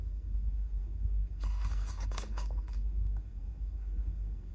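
Cardboard packaging of an eyeshadow palette handled in the hands, with a short cluster of scrapes and crinkles about one and a half seconds in, over a steady low hum.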